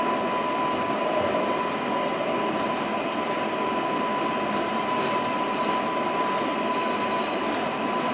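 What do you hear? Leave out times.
Kawasaki R188 subway car running at speed through a tunnel, heard from inside the car: a loud, steady rumble of wheels on rail with a steady high whine.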